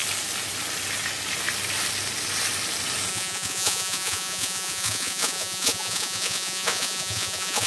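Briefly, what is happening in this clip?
Koi fish (climbing perch) frying in a kadai of hot oil.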